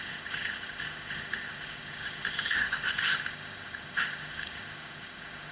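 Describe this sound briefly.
An old wooden frame building collapsing. A few scattered creaks and cracks come first.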